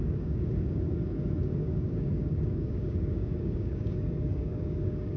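A jet airliner's engines and rolling rumble heard from inside the cabin as it moves down the runway. A steady deep rumble with a faint steady whine over it.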